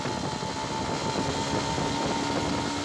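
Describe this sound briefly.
Wind rushing over the microphone of a moving motorcycle, with the engine running underneath and traffic around.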